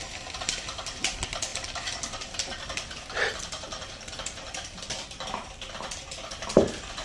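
Small electric motor of a battery-powered butterfly cat toy running steadily, with scattered clicks as the wire-mounted butterfly spins and is batted. A short higher sound about halfway through, and a sharp knock near the end.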